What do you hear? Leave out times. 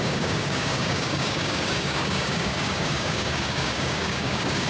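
Freight train's covered hopper cars rolling past: steady rumble and clatter of steel wheels on the rails.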